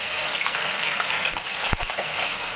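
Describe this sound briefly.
Turmeric-coated tofu cubes deep-frying in hot oil in a wok: a steady sizzle that slowly eases over the stretch as the bubbling settles.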